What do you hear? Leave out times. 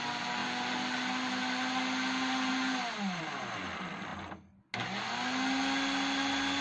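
Countertop blender motor blending taro chunks with milk.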